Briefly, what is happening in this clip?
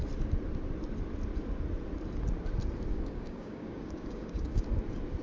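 Origami paper being folded and creased by hand: small crinkles, rustles and taps of paper under the fingers, over a low steady rumble.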